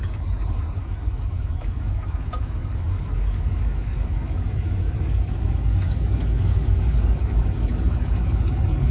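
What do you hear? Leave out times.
Low, steady road and engine rumble heard inside a moving car's cabin.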